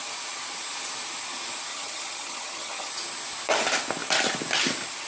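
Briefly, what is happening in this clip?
Raw fish pieces being stirred in a wok with a metal spatula to coat them in salt and turmeric.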